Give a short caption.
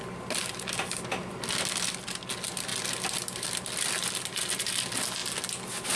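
Plastic zipper bag crinkling as it is handled and sealed.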